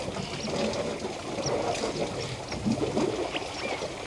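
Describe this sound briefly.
An African elephant herd drinking at a waterhole: steady sloshing and trickling of water at their trunks, with many small splashes.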